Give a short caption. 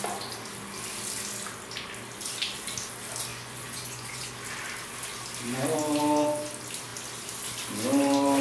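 Water spraying from a hand shower head held against a wet Siberian Husky's fur, running steadily and splashing down onto the tiled floor.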